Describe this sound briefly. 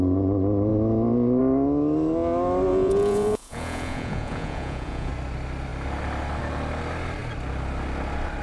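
Honda CBR600RR inline-four engine accelerating.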